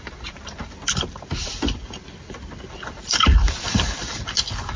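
A person chewing a slice of beef salami, with small wet mouth clicks. A little after three seconds in there is a louder dull knock, something handled in the car.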